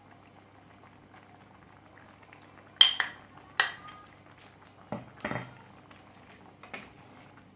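Chicken curry simmering and bubbling quietly in a frying pan. Sharp clinks of the stirring utensil against the pan come about three and four seconds in, then a couple of duller knocks and a last light click while the curry is stirred.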